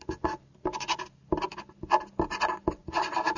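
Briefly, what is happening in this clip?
Pen writing in cursive on a sheet of paper: faint, quick scratching strokes in short runs, with brief pauses where the pen lifts between words.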